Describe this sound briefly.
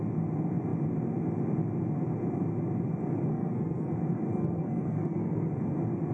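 Steady cabin noise inside a Boeing 777-200 airliner in flight: an even, low drone of jet engines and rushing airflow that holds constant throughout, with a few faint steady tones above it.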